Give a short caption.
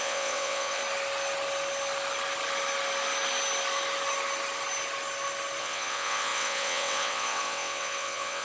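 Dyson DC07 upright vacuum running with its small hose brush tool drawn over a mattress. It is a steady motor whine with a clear tone, which dips briefly a few times as the tool moves.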